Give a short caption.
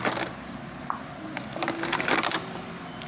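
Rustling and light clicks as small camera-microphone accessories are handled.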